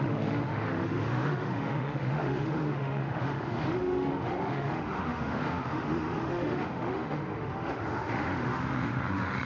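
Motocross race motorcycle engines revving hard, the pitch rising and falling continually with throttle and gear changes.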